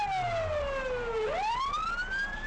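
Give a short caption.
A siren on a slow wail: the tone climbs, holds briefly at the top.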